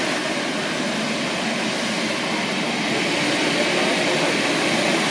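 Blower fan running with a steady, even whoosh.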